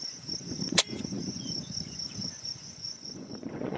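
A single sharp shot from an Air Arms Galahad .22 pre-charged air rifle about a second in, over a steady pulsing chirp of insects in the grass and low wind noise on the microphone.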